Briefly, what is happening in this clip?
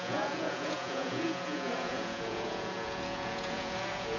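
Quadcopter drone hovering and manoeuvring overhead, its propellers giving a steady buzzing whine whose pitch wavers as the motors speed up and slow down.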